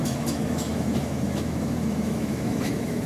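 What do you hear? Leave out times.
Vintage tram approaching along the track and growing louder, with a steady low running hum.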